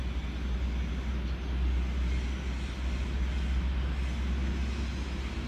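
Steady low rumble of a car's running engine, heard from inside the cabin, with a faint even hiss above it.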